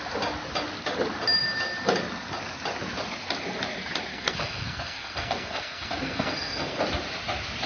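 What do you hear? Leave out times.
Bullock-driven Persian wheel (rahat) turning: a steady run of clacking from its gearing and bucket chain, with short high squeaks now and then, over a continuous hiss of water spilling from the buckets.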